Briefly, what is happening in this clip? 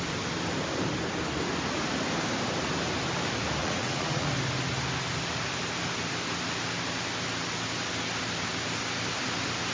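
D&S IQ Express ST automatic car wash at work: a steady, loud rush of spraying water or blowing dryer air.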